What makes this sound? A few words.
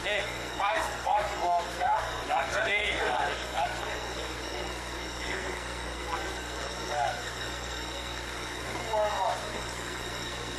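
voices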